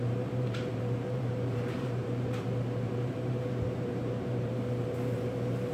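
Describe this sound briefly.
Steady machine hum with a constant mid-pitched tone, like a ventilation fan or cooling unit running in the cutting room. A few faint, light taps sound over it as a knife cuts through a beef roll and the slices are handled on a cutting board.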